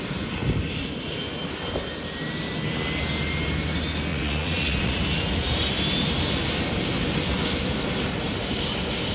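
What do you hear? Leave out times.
Beechcraft King Air's twin PT6A turboprop engines running at taxi power, a steady loud whine and rush.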